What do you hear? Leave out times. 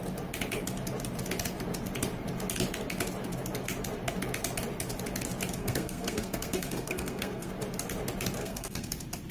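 Fast, continuous touch-typing on a Xiaomi Mi Pad 5 keyboard cover: a dense run of soft key clicks.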